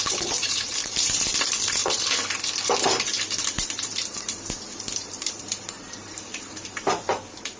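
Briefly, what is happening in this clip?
Whole spices (bay leaves, peppercorns, star anise, cinnamon, cloves) dropped into hot oil in a stainless steel pot, sizzling and crackling.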